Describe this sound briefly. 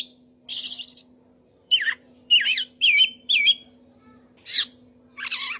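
Oriental magpie-robin (Copsychus saularis) singing: a long, loud run of clear whistled notes and phrases, many sliding up or down in pitch, some in quick groups of three or four, with short gaps between.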